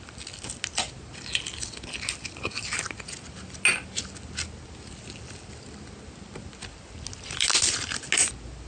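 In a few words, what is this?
slime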